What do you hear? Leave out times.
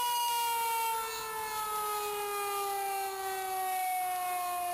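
Outdoor warning siren.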